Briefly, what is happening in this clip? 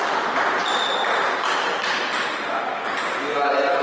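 Table tennis ball clicking back and forth between paddles and the table in a series of rallies, with short pauses between points. Voices can be heard in the background.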